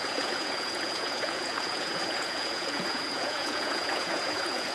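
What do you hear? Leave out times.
Shallow rocky stream running steadily over stones.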